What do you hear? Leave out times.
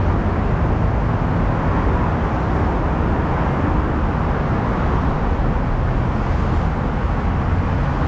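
Steady road traffic noise from cars passing on a multi-lane city road, a constant low rumble with no single event standing out.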